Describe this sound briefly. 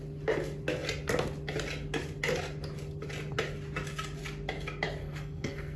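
A whisk scraping and knocking against the inside of a plastic mixing bowl as cake batter is scraped out into a baking dish.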